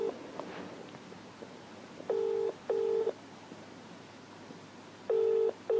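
British-style double ringback tone from a mobile phone on loudspeaker while an outgoing call rings unanswered: pairs of short steady rings, one pair about every three seconds.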